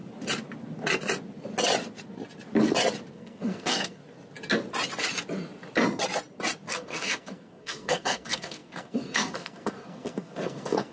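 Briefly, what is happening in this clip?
Irregular sharp clicks, knocks and scraping clatter, as of objects being handled against a basin.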